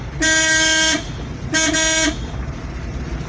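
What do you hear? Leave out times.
Car horn sounding at one steady pitch: three short honks.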